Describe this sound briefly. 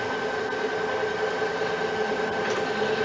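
Metal lathe running with its chuck spinning a round steel workpiece: a steady whine from the machine.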